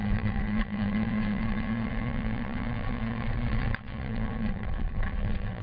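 Honda Civic VTi rally car's four-cylinder engine held at high revs, heard from inside the cabin at a steady pitch; about three and a half seconds in it dips briefly, and the pitch then settles a little lower.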